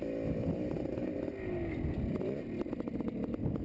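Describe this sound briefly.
1987 Yamaha YZ490's single-cylinder two-stroke engine being ridden hard on a motocross track, its pitch rising and falling over and over as the rider opens and closes the throttle and shifts.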